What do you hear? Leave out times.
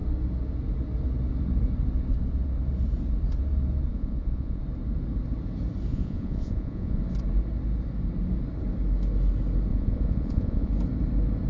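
Car on the move: a steady low rumble of engine and tyre noise.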